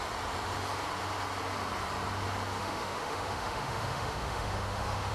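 Steady rush of engine and airflow noise inside the cockpit of an F4U Corsair in flight, from its Pratt & Whitney R-2800 radial engine.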